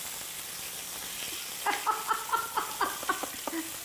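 Chicken breast frying in a skillet: a steady faint sizzle, then from about two seconds in, quick crackling pops of spattering fat, several a second.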